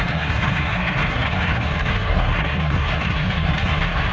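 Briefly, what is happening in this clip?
CNC lathe machining the bore of a Haynes 188 nickel-cobalt superalloy part: steady hissing, splattering coolant spray with fine crackle over the machine's low rumble.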